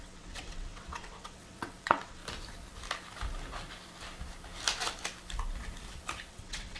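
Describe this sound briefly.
Hands opening trading-card boxes and their packaging, making scattered faint rustles, scrapes and clicks of cardboard and foil wrap.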